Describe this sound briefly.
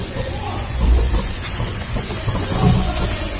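Pieces of layered maida khasta dough deep-frying in oil on low heat.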